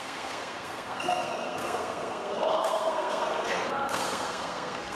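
Badminton rally: sharp racket strikes on the shuttlecock and players' footwork thumping on the court, with voices calling out in the hall.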